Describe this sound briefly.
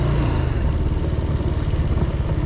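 Motorcycle engine running as the bike is ridden, with steady road noise.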